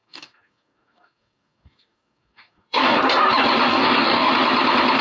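A Toyota 1HD-FTE 4.2-litre straight-six turbo-diesel being started. A loud, steady engine sound comes in suddenly about three seconds in, after a few faint clicks.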